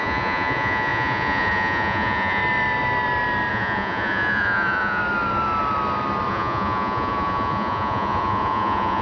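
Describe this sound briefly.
Beriev A-40 Albatross amphibian's jet engines running as it moves across the water after splashdown: a steady rushing noise with a whine.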